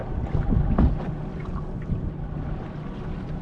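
Boat motor running steadily at trolling speed, a low drone with a few light knocks over it.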